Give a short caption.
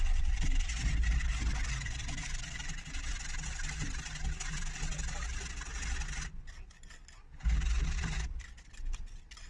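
A wire whisk stirring and scraping a milk-and-egg mixture in a nonstick frying pan, over a steady low rumble.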